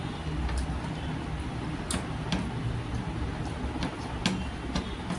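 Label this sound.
background rumble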